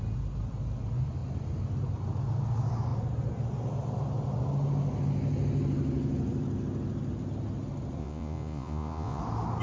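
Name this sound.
pickup trucks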